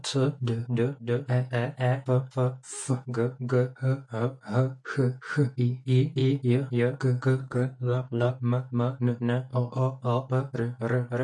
Speech > Solo speech
Me speaking the letters of the alphabet plus various other phonemes, mildly processed, mono only.